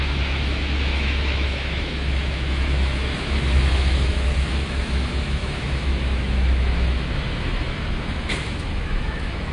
永盛公園, 三重區, New Taipei City - In the park
New Taipei City, Taiwan, 4 November 2012